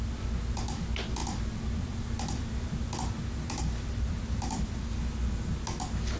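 About ten light clicks at uneven intervals over a low, steady hum.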